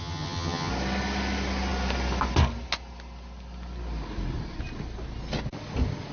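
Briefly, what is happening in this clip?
A car's engine runs with a low rumble that swells and fades. Several sharp clicks and taps cut through it.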